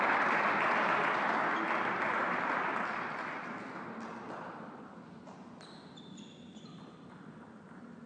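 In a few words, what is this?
applause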